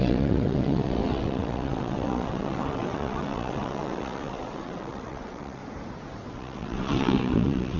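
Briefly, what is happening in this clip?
Ocean surf breaking and washing up a sandy beach, with wind buffeting the microphone.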